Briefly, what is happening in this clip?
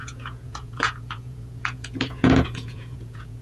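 A sheet of paper being folded by hand, faint.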